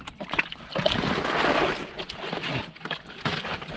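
Shallow muddy pond water splashing and sloshing, with scattered clicks and knocks, as a plastic basket is worked through it to catch catfish. The splashing is heaviest about a second in.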